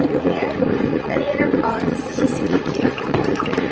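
Coffee machine brewing espresso on its specialty setting, running loud with a steady low drone.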